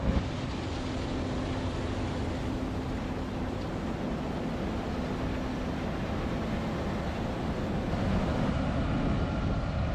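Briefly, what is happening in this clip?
John Deere S770i combine harvester running under load while harvesting rice: its six-cylinder twin-turbo diesel engine and threshing machinery make a steady, loud drone. The sound changes abruptly a few times.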